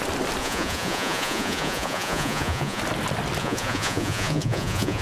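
Many Asian carp leaping from the water and splashing back down, a dense patter of splashes set off by the electrofishing current, over the low steady hum of the boat's motor.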